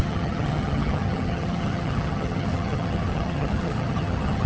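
A machine running steadily with a low hum made of several held low tones.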